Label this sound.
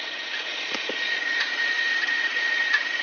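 hard drive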